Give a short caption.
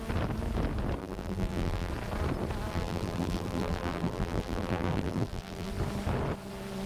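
DJI Phantom 2 quadcopter's motors and propellers buzzing in flight, heard from the GoPro it carries, with the pitch shifting as it manoeuvres. Wind rushes on the microphone throughout.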